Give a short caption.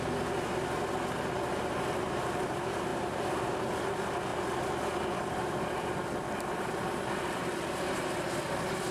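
Heavy diesel earthmoving machinery working: the Liebherr 974B excavator's engine drones steadily, its pitch rising and falling slowly as it loads.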